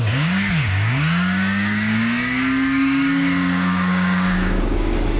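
Yamaha FZR600 inline-four sport-bike engine revved in two quick blips, then held high and steady as the rear tyre spins against the road in a burnout. About four seconds in, the sound turns rougher as the tyre scrubs.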